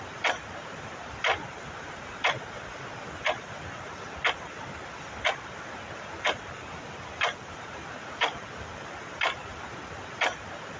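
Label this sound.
clock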